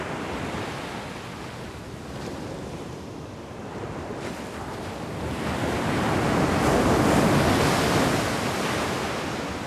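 Sea surf breaking and washing up the shore, a steady rush that swells to its loudest about seven or seven and a half seconds in and then ebbs again.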